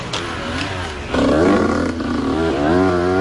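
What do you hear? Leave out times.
Youth dirt bike engines revving as riders come down a downhill race section one after another, the pitch climbing and dropping with each throttle change and gear shift. Each bike grows loud as it passes close.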